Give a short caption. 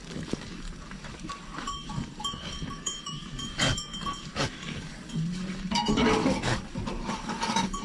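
A herd of goats jostling and feeding, with bells clinking and repeated knocks and clatter.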